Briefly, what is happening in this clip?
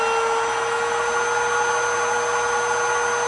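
Router spindle of an MPCNC CNC mill running steadily while milling a clamped block.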